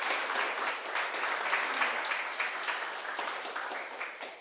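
Small audience applauding at the end of a talk, a dense patter of many hands clapping that dies away near the end.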